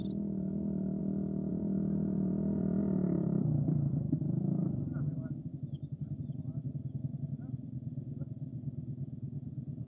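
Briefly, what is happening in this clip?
A motorcycle passing close by on the road.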